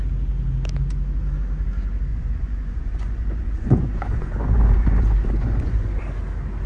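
Low, steady hum of a 2004 Ford Thunderbird's V8 idling, with a few faint clicks and a knock about three and a half seconds in.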